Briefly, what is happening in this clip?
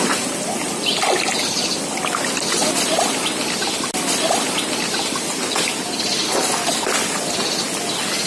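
Pond water sloshing and trickling as a cast net is hauled in by its rope and drawn out of the water, with a few sharper splashes and drips scattered through.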